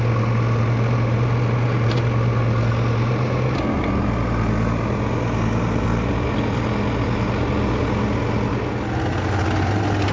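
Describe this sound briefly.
Diesel engines of a Swaraj 843 XM tractor and a JCB 3DX backhoe loader running steadily, the engine note changing abruptly at several cuts.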